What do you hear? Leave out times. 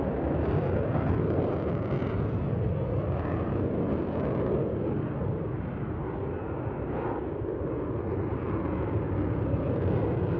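Jet noise from Saab JAS 39 Gripen C fighters, each driven by a single Volvo RM12 afterburning turbofan, passing in their flying display. The noise is loud and steady.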